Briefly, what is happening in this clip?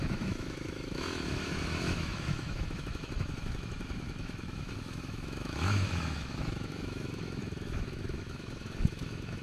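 Enduro dirt bike engine running as it is ridden over a rough off-road trail, with several sharp knocks and clatter from the bike over the uneven ground.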